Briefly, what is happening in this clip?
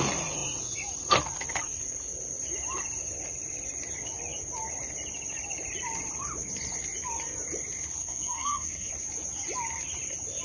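Pondside evening ambience: a steady high-pitched insect trill.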